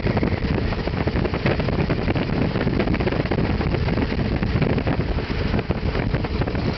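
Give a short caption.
Engine of a 1929 biplane running steadily in flight, heard under a loud, even rushing noise, with a faint tone that drifts slowly in pitch.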